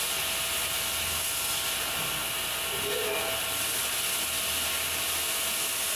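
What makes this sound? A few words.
background hiss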